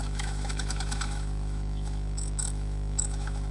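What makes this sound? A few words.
bird in nest box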